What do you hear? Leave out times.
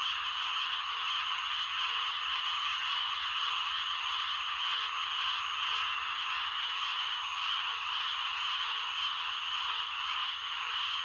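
Florida swamp ambience: a dense, steady chorus of frogs.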